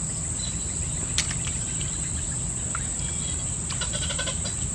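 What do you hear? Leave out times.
Steady, high-pitched chirring of insects, unbroken throughout, over a low outdoor rumble.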